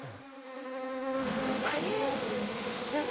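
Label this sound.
bee swarm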